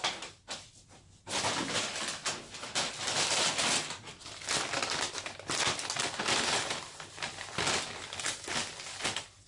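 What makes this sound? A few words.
paper packaging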